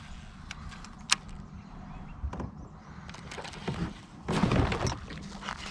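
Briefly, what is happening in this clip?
Sharp knocks and clicks on a plastic fishing kayak as the angler handles gear.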